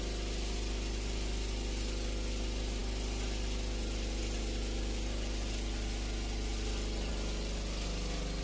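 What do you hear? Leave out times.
DEKES DH3800 gasoline generator engine running steadily under a heavy load of about 2,760 watts, close to its maximum. It is not sounding good: it is straining near the point where it can no longer hold the load.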